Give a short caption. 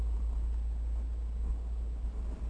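Wind buffeting the camera's microphone: a steady low rumble with a faint hiss over it.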